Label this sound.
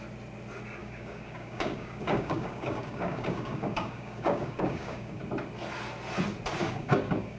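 pull-out board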